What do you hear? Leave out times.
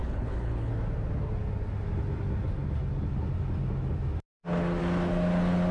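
Infiniti G35's engine heard from inside the cabin, accelerating hard with rising pitch.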